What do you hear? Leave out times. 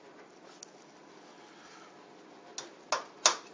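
Hammer driving a small nail into a wooden Langstroth beehive frame: two light taps to start the nail.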